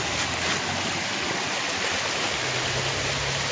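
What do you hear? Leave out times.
Shallow woodland creek running and trickling over rocks, a steady rushing hiss, with a few short sharp clicks.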